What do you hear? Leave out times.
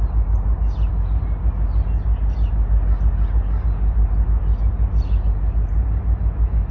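A steady low rumble.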